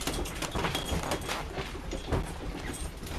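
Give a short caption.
A room and its contents rattling and clattering as a strong earthquake shakes them, with many irregular knocks over a steady low rumble.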